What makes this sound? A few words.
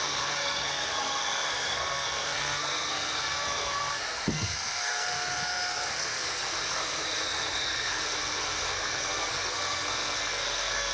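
chainsaw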